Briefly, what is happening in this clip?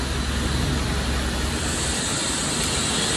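Steady street traffic noise: a low rumble of vehicle engines under a constant hiss, the rumble growing stronger at times.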